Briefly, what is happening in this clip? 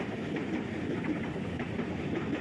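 Electric commuter train passing close by, a loud steady rumble with wheels clattering over the rails.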